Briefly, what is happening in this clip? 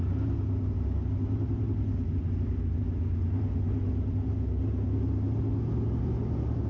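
Dirt Super Late Model race car's V8 engine running at low speed, heard loud from inside the cockpit.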